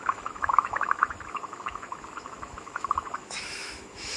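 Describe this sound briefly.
A person gargling in the throat.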